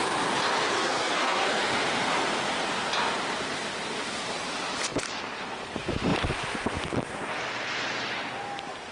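Surf breaking and washing up a sandy beach, loudest at the start and easing off, with a few low thumps on the microphone around the middle.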